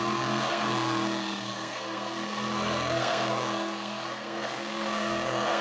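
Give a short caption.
Monster truck engine held at high revs as the truck spins donuts.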